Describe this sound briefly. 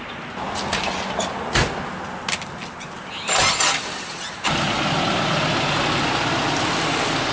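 A few knocks and thumps as bags and buckets are set into the bed of a Nissan pickup truck.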